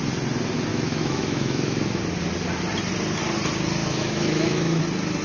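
Roadside street ambience: motor vehicles running past with a steady engine hum, a little louder about four and a half seconds in.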